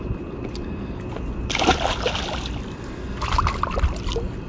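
Water splashing and sloshing at the shoreline in two short bursts, about two seconds in and again about three and a half seconds in, over a low steady rumble.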